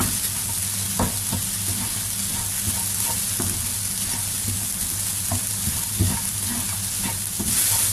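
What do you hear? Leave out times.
Spiced potato filling sizzling in an aluminium frying pan as a silicone spatula stirs and breaks up the potatoes. Over the steady hiss of the frying come scattered sharp taps and scrapes of the spatula against the pan.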